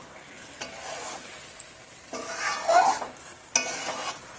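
Metal spatula stirring and scraping roasted stuffed brinjals through sizzling masala in a metal wok. The scrapes are loudest about three seconds in, and a sharp clank of the spatula against the pan follows soon after.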